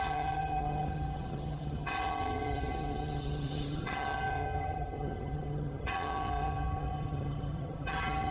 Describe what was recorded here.
Trapani, Corso Vittorio Emanuele, the bells